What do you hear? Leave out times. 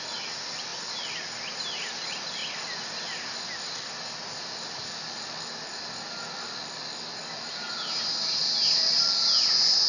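An evening insect chorus: a steady high drone with many short falling chirps.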